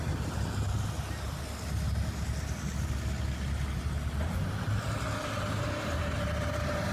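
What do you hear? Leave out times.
Heavy earthmoving machinery at work: the diesel engine of a hydraulic excavator, with an articulated dump truck beside it, running with a steady low rumble.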